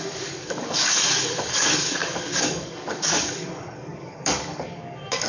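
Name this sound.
spoon stirring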